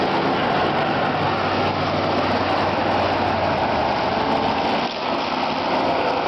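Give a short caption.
Engines of several demolition-derby cars running hard on the track at once, heard as a loud, steady mix of engine noise.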